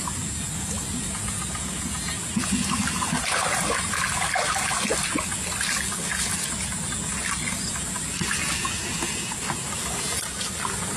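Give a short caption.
Shallow muddy water splashing and sloshing as a woven bamboo plunge-basket fish trap and hands are worked through it.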